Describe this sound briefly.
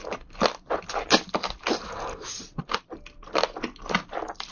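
Close-miked jajangmyeon noodles being slurped up from chopsticks and chewed, with many quick wet mouth clicks throughout.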